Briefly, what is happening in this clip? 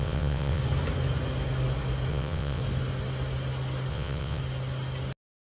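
Steady low mechanical hum over a constant noisy background, as from a motor running.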